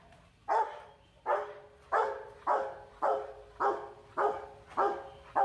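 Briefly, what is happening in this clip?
Rottweiler barking aggressively.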